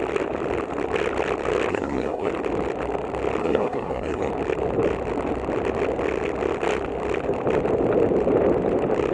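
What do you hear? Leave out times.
Steady wind and road noise of a bicycle riding along a paved city street, picked up by a camera mounted on the bike, with frequent small rattles and clicks as it goes over the pavement.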